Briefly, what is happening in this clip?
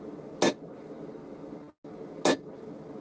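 Blacksmith's hand hammer striking red-hot steel on an anvil.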